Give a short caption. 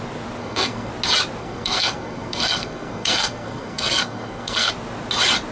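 Hand file rasping across the steel edge of a homemade magnetic chuck, filing the edge off after milling.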